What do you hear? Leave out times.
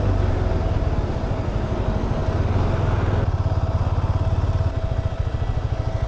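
KTM 390 Adventure's single-cylinder engine running, a steady low throb.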